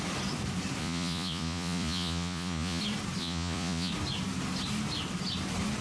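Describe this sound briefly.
Steady low rumble of an inflatable bouncy castle's electric air blower running.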